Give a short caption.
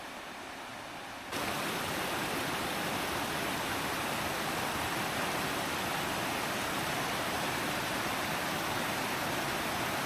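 Water from a karst spring rushing over mossy boulders in a mountain stream.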